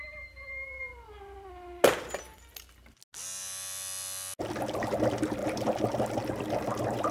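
Experimental sound-art soundtrack: a long, wavering, falling cry-like tone, a sharp hit about one and a half seconds in, then a short buzzing block of tone and a dense noisy texture that cuts off suddenly near the end.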